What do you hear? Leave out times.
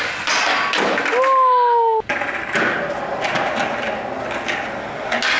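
Skateboards on concrete, stairs and a metal handrail: wheels rolling, boards clacking and hitting the ground in repeated sharp knocks, with voices in between.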